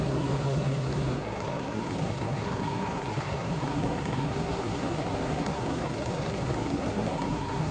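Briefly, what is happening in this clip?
New Holland T5060 tractor's four-cylinder diesel engine running as the tractor drives out and pulls up.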